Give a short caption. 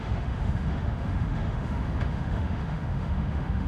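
Steady low rumble of a train of open-top hopper cars rolling past, shoved by two diesel locomotives at the rear.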